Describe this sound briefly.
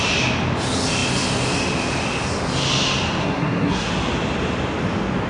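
A steady rumbling noise with a few bursts of hiss.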